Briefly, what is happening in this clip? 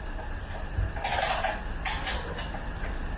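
Oil-filter wrench being fitted and settled on the oil filter of a four-stroke outboard motor.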